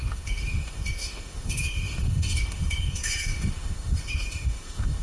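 A wind chime tinkling in the breeze, in scattered clusters of high ringing notes, over a low wind rumble on the microphone.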